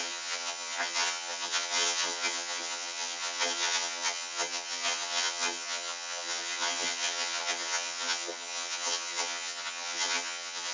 Sound effects > Natural elements and explosions
Snow/Sleet on Glass Pane - Contact Mic
Slapped my (Metal Marshmallow) contact mic onto a pane of glass and laid it in the yard to catch the snow/sleet. Recorded into a Zoom F3.
ambience, ambient, asmr, contact, crackle, f3, glass, marshmallow, metal, mic, pop, sleet, snow, texture, winter, zoom